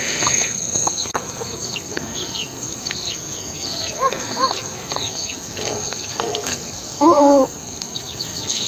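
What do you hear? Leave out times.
Free-range chickens clucking softly now and then while foraging.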